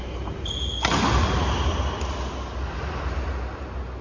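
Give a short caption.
Badminton rally in an echoing hall.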